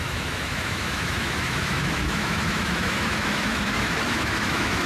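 Paris Métro train at the platform, giving a steady rushing noise over a low rumble that grows slowly louder.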